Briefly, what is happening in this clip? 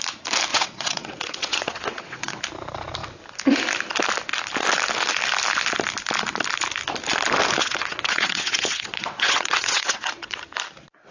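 Cardboard cat advent calendar being torn and rummaged open by hand.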